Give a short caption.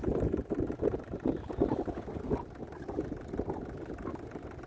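Small outboard motor running on an inflatable dinghy under way, with children's voices over it.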